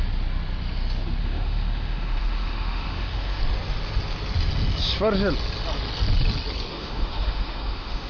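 Outdoor street-market background: a steady low rumble with a general hum of activity, and a man's short "ha" about five seconds in.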